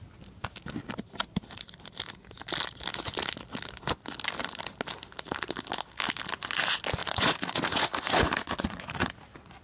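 Wrapper of a Garbage Pail Kids Chrome trading-card pack being torn open and crinkled by hand: a run of crackling tears and rustles that starts about half a second in, grows louder in the second half and stops just before the end.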